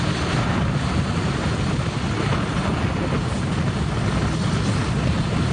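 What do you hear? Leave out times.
Steady low rumble of a moving vehicle on the road, with wind buffeting the microphone.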